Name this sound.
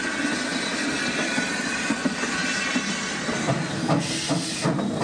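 steam locomotive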